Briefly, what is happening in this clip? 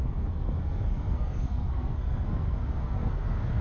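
A vehicle driving along a road: a steady low rumble of engine, tyres and wind on the microphone.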